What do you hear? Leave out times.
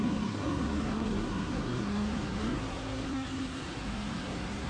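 Dodge Durango R/T's 5.7-litre HEMI V8, fitted with a JLT cold air intake, making wide-open-throttle pulls on a chassis dyno.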